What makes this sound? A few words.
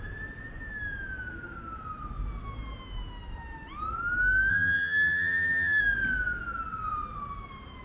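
siren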